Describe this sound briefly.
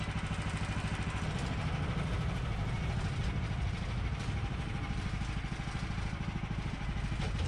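Small gas engine of a Woodland Mills portable bandsaw mill running steadily.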